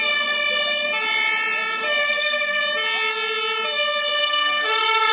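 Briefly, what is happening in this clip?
Fire engine siren sounding loudly.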